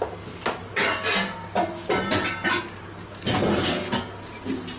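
Plastic hand-press food dicer being worked: a series of sharp plastic clacks and knocks at irregular intervals, with a metal fork clicking against its plastic grid near the end.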